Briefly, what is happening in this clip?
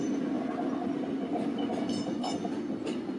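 Passenger train running past.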